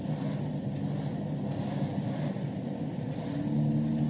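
Road and engine noise inside a moving vehicle's cabin at highway speed: a steady low rumble with an even engine hum that becomes a little more distinct near the end.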